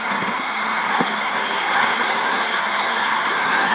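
CB radio receiver hiss between transmissions: steady static with the squelch open, a faint steady hum under it and a few light crackles.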